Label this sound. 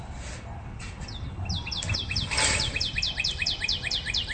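bird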